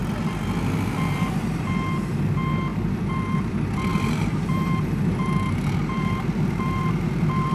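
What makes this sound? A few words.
reversing beeper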